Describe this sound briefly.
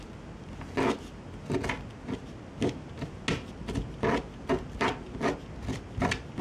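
Jute twine being teased apart by hand into loose fibres.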